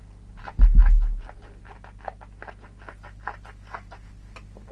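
Small wet mouth and tongue clicks of someone tasting a sip of whisky, many quick smacks in a row. A dull low thump comes about half a second in.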